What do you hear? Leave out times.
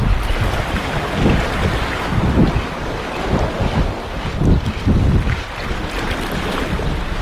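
Wind buffeting the microphone in gusts over the sea washing against the shore rocks.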